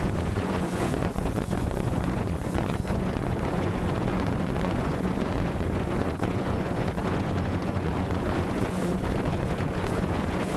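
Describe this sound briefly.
DJI Phantom 2 quadcopter's four electric motors and propellers humming steadily, heard from the GoPro slung beneath it, with heavy prop-wash wind noise on the microphone. The hum drifts slightly in pitch as the motors change speed.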